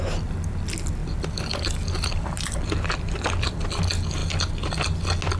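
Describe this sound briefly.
Close-miked chewing of biryani: wet mouth clicks and smacks of rice and soft pieces being bitten and chewed, over a steady low hum.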